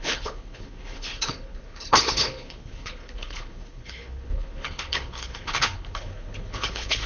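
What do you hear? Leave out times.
Small metal bicycle parts and hand tools clicking and clattering as they are handled during assembly.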